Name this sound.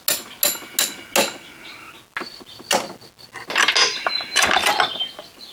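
axle removal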